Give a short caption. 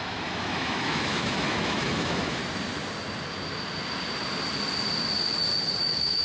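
Electric locomotive hauling a PKP Intercity passenger train past on the platform track.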